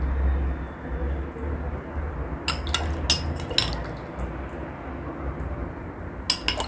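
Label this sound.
spoon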